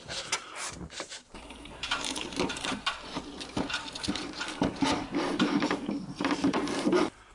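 A PVC pipe being forced through a tight drilled hole in a wooden rim board, scraping and knocking against the wood in quick, irregular clicks and rubs.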